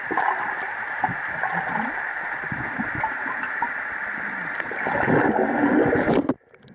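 Underwater sound of a camera lying in a swimming pool: a steady muffled water noise with small gurgles. About four and a half seconds in it grows louder as a swimmer comes down to the camera, then cuts off suddenly near the end.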